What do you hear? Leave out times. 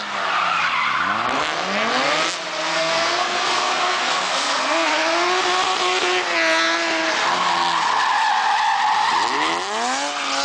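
Drift car's engine revving hard, its pitch climbing and dropping again and again, over the screech of its tyres sliding sideways through the corners.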